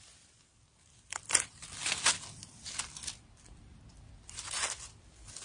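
Dry fallen leaves crackling and rustling under a hand as a mushroom is picked from the forest floor: near silence for about the first second and a half, then a few sharp crackles and softer rustling.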